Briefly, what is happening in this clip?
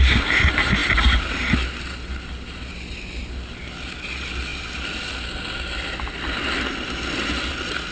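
Snowboard sliding and scraping over packed piste snow, a steady hiss over a low rumble.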